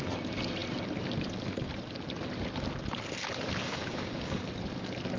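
Steady water noise around a small fishing boat, with a hooked fish splashing at the surface about three and a half seconds in.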